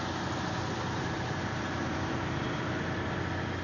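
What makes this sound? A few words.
diesel train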